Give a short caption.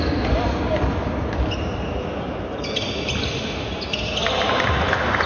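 Basketball game sound in a large gym hall: a ball bouncing on the hardwood court, shoes squeaking and voices calling out.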